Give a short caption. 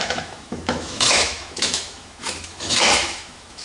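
Kitchen knife cutting through raw beetroot onto a plastic cutting board.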